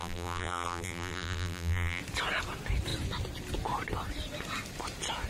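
Hushed human voices, whispering in short, scattered bursts.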